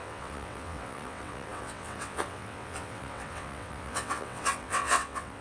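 Sharp metallic clicks and clinks of a screwdriver and the steel distribution box being handled as the cover's Phillips screws are undone: one click about two seconds in, then a quick cluster of clinks and rattles around four to five seconds, over a steady low hum.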